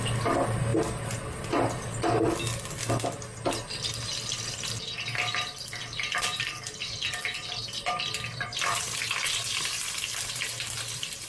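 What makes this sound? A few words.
frying meat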